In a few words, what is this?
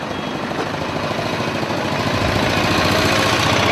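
engine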